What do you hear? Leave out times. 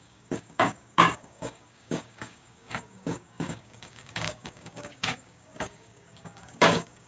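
Shrimp soup boiling in a glass pot on a gas burner.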